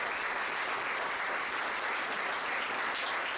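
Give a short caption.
Audience clapping.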